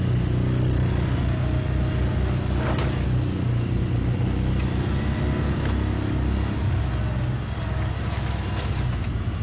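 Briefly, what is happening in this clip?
Side-by-side UTV engine running loud and steady at low trail speed.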